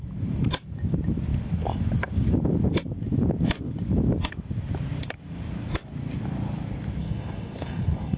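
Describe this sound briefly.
A knife blade chopping at a dry wooden stick: about ten sharp, irregular knocks, with a steady low rumble of wind on the microphone underneath.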